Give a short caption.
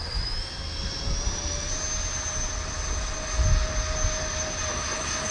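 Radio-controlled airboat's electric motor and air propeller whining at speed.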